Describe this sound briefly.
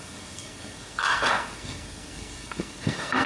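Handling noises as a stitched cross-stitch piece is turned over: a few short bumps and rustles.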